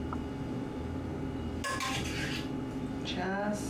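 A spoon clinking sharply on the dishes twice in quick succession, about two seconds in, while blackberries are spooned onto a waffle.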